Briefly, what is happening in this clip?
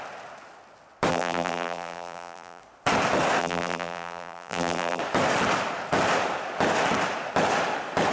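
Weco Power Punch 36-shot firework battery firing.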